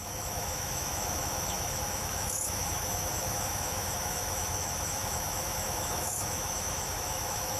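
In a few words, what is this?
insects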